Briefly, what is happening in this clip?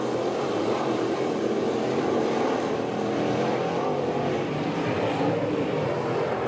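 A field of dirt late model race cars racing on a dirt oval, their V8 engines making a dense, steady wall of noise. Overlapping engine pitches rise and fall as cars power off the corners and pass.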